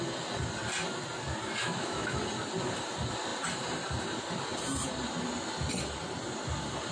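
Gas torch flame hissing steadily, with about six sharp clicks or taps scattered through it as the stainless-steel sheet is worked.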